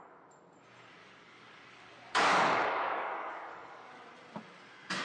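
Two gunshots inside an indoor firing range: a loud one about two seconds in and a quieter one near the end, each ringing off in a long echo off the concrete lane.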